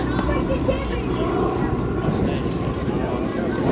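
Indistinct voices of players talking and calling out across the field, over a steady low rumble of wind on the microphone.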